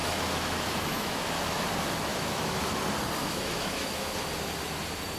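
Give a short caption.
Road traffic: motor vehicles passing with a low engine hum.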